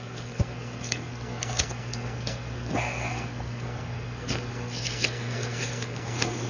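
Paper novelty banknotes being handled and shuffled: soft rustling with scattered light clicks and taps, over a steady low hum.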